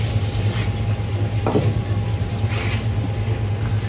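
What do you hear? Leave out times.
Workroom background at a fish-processing bench: a steady low hum and an even hiss like running water, broken by a few short, sharp knocks of work on the bench.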